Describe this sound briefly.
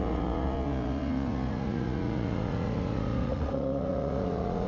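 2022 Yamaha R1 crossplane inline-four engine through an SC-Project aftermarket exhaust, running on the move, its revs climbing and falling repeatedly as the bike accelerates and slows.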